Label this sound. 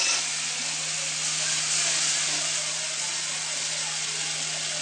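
frying food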